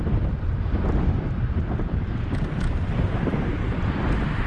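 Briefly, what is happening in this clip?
Wind rushing over a GoPro's microphone on a moving bicycle: a steady low rumble, with a few sharp clicks scattered through it.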